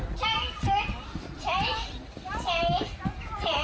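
A young girl's high-pitched voice in a run of short, excited wordless cries, about five in four seconds, the sound of a child at play.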